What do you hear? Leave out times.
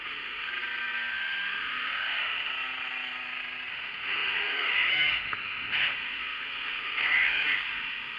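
Yamaha TZR50 two-stroke moped engine running on the move.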